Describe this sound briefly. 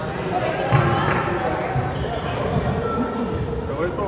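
Badminton rallies in a large gym: sharp racket strikes on the shuttlecock come at irregular intervals, mixed with indistinct chatter from people courtside, echoing in the hall.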